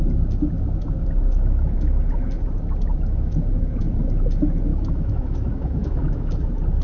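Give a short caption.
Underwater ambience in a shallow pond: a steady low rumble that swells and eases slowly.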